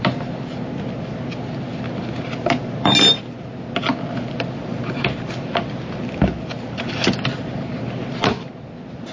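Hand tools and loose parts clicking and tapping against the metal housing of a disassembled sump pump, with one ringing metallic clink about three seconds in. A steady low hum runs underneath and stops about eight and a half seconds in.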